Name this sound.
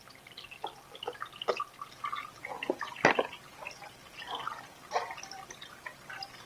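dripping water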